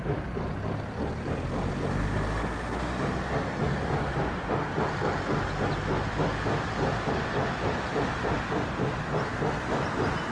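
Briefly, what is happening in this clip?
The C17 class steam locomotive C17 967 working under steam, its exhaust beating in a steady rhythm with hissing steam. The beats grow louder.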